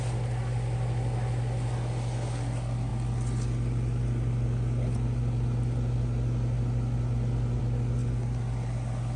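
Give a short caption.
1985 Carrier Round One central air conditioner's outdoor condensing unit running with a steady electrical hum. The system is completely flat on refrigerant charge.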